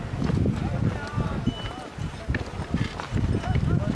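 People's voices talking and calling over irregular knocking steps on a stony trail, the sound of a group trekking on foot with ponies.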